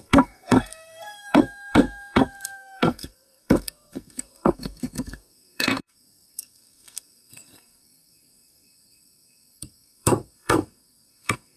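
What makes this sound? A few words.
chopping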